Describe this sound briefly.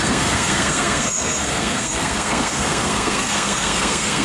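Broad-gauge passenger train coaches rolling past close by: a loud, steady rumble of steel wheels running on the rails.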